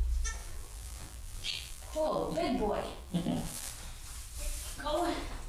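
Goat bleating softly: a few low, wavering calls starting about two seconds in, and another near the end.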